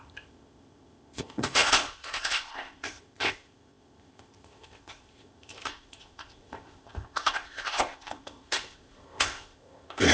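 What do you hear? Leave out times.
Watercolour painting supplies being handled: scattered clicks, clinks and short scrapes in uneven clusters.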